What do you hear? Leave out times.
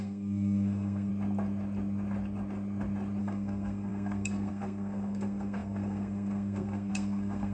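Midea front-loading washing machine's drum turning in the wash cycle.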